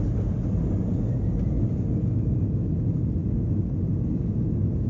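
Steady low rumble of an Airbus A320 heard from inside the cabin, engines and airframe running on the ground at the runway.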